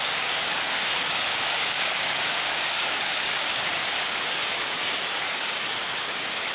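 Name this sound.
creek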